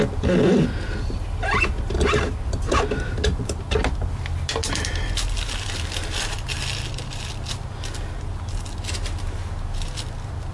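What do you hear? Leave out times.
Hand tools and fasteners being worked on a motorcycle's lower fairing panel.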